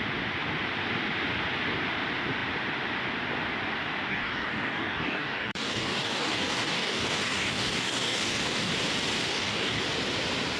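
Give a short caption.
Sea surf breaking and washing over a shore of black volcanic rocks.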